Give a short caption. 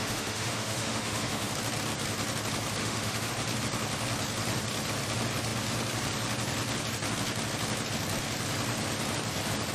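A loud engine running at a steady speed with a dense, rapid crackle and no revving.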